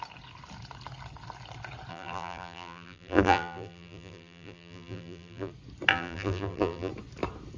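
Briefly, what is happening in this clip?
Beef bone broth pouring faintly from a stainless steel pot through a nut bag into a glass measuring cup.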